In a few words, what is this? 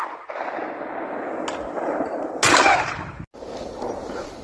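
shotgun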